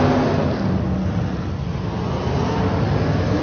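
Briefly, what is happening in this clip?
Engines of several full-size demolition derby cars running and revving together, their pitch rising and falling again and again as they accelerate and hit one another.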